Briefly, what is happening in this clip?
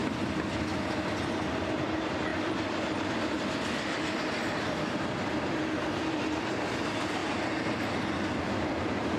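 Double-stack intermodal container train's well cars rolling past: a steady rumble and clatter of steel wheels on rail, with a steady low tone running through it.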